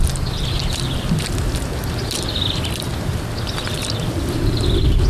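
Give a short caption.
Wet mud squelching and slapping as hands press and smooth it around a stove's upright pipe, with scattered small wet clicks. A few short high chirps sound over it.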